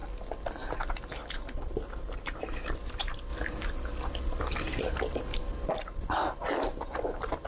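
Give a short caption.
Close-miked mouth sounds of eating spicy noodles and pork: wet chewing and biting with frequent small clicks, broken by a few louder, longer slurps of noodles.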